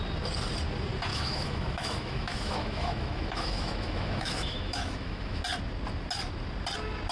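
Metal spatula scraping and clicking against a large flat tawa as chunky boiled vegetables are pushed across it. The clicks come irregularly, about once or twice a second, over a steady low background hum.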